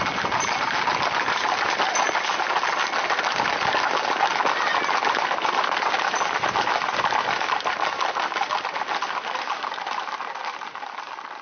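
Hooves of Camargue horses and bulls running on a paved lane: a dense, rapid clatter, fading out near the end.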